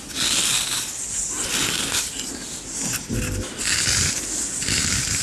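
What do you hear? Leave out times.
Wooden comb drawn through hair and fingernails picking at the scalp close to the microphone: soft swishing strokes and sharp clicks.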